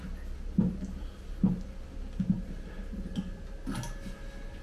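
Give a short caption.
Scattered knocks and clicks of hard objects being handled.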